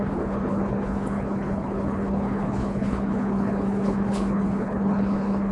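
A steady low hum on one constant pitch, with a few faint clicks.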